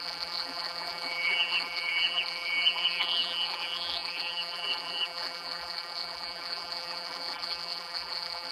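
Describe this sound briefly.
A steady high, fast-pulsing insect trill, like crickets, over a broad hiss.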